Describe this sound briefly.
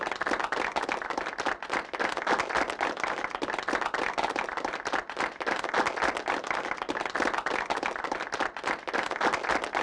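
Applause.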